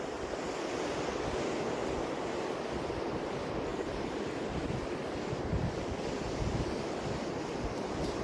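Steady rush of surf breaking on a beach, with wind buffeting the microphone in low rumbling gusts about five and a half and six and a half seconds in.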